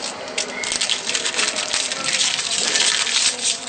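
Wrapper of a jumbo pack of baseball cards crinkling and tearing as it is pulled open, a dense run of crackles starting about half a second in.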